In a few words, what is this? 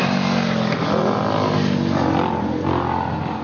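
motorcycle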